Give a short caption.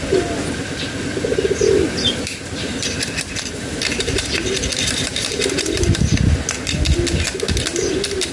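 Doves cooing over and over, in short rising-and-falling calls.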